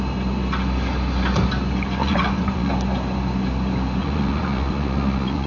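Distant snowblower engine running steadily: a low, even hum, with a few faint light ticks over it.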